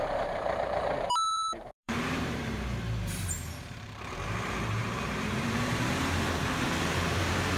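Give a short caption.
Cab-over 4x4 army truck's engine revving hard under load as it drives through a muddy stream, its pitch rising and falling.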